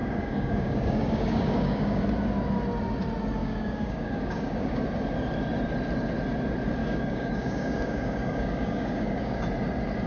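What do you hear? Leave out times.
Two CN diesel locomotives passing slowly, their engines running with a steady hum.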